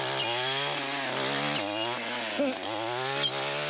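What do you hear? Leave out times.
Gas trimmer with a gear-reduced saw-blade attachment cutting through privet and wisteria stems, the engine revving up and down over and over as each stem is hit. Sharp clicks come as the blade strikes wood.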